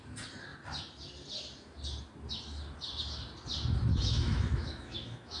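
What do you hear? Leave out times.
Small birds chirping over and over in short, quick calls.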